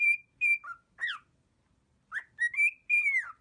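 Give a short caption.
Lutino cockatiel whistling a tune: about six phrases of clear whistled notes that rise and dip in pitch, separated by short pauses.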